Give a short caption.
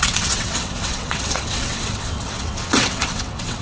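Plastic bubble wrap being crinkled and pulled open by hand: irregular rustling with many sharp crackles.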